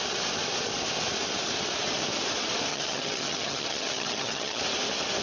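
Giant anar (cone-shaped firework fountain) spraying sparks with a steady hiss.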